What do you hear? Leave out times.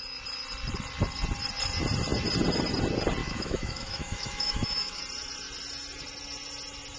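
Electric-powered RC helicopter flying in and coming down to a low hover.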